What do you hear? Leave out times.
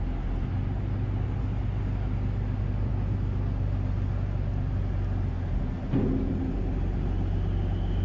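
A boat engine runs steadily close by, its pitch shifting slightly now and then.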